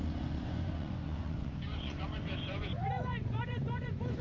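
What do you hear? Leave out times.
Off-road motorcycle engines running at low revs, rising and falling a little as the bikes are ridden slowly over rocks.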